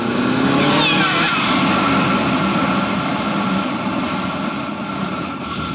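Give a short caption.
Turbocharged lawn-tractor engine running light.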